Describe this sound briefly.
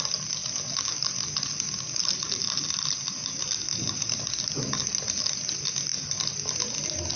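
Hot oil sizzling around chocolate in a glass: a steady hiss with many small, irregular crackling pops.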